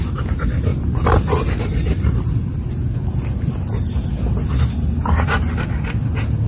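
Golden retriever panting while it rolls on its back in the grass. There is steady rustling underneath and one sharp knock about a second in.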